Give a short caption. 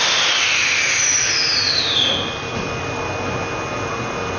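A sudden hiss of compressed air from a standing Osaka Metro 21 series subway train.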